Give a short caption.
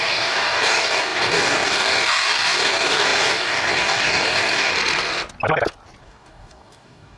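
Milling machine end mill taking a pass across a metal bar.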